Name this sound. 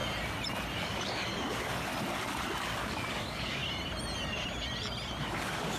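surf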